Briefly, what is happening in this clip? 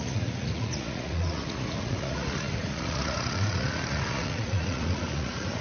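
Outdoor town ambience: distant street traffic with a low, uneven rumble.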